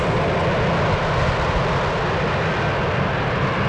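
F-35B Lightning II hovering in short-takeoff/vertical-landing mode, its Pratt & Whitney F135 jet engine and shaft-driven lift fan running at hover thrust: a loud, steady jet noise with no change in pitch.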